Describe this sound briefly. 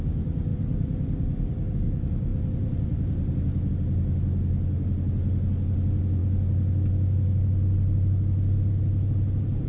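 Scania S520's V8 diesel engine running with a steady low drone, heard from inside the cab.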